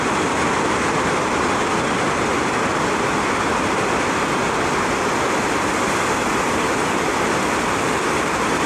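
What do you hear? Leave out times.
Steady wash of ocean surf on a beach, a continuous noise with no distinct bird calls.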